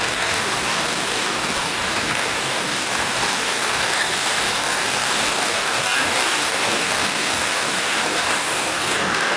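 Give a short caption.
Shallow water running over rocks, a steady rushing hiss.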